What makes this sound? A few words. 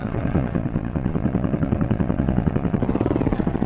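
engine noise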